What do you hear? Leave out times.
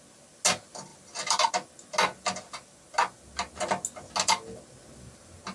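Kitchen tongs clicking and tapping as marinated lamb chops are lifted from a bowl and laid into an air fryer's mesh basket.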